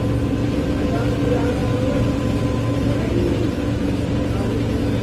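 Steady background hum with a few held tones and a low drone, even in level throughout.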